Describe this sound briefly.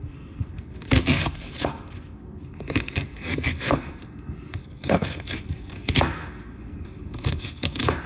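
Serrated utility knife cutting a red onion into chunks on a plastic cutting board.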